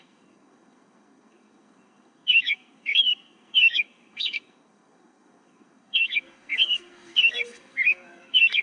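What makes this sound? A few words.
bird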